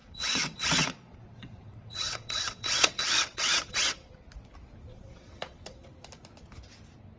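Yellow DeWalt cordless drill driving wood screws through a pine board into a canvas stretcher frame, run in about nine short trigger bursts during the first four seconds. After that, only faint clicks and handling as the drill is set down.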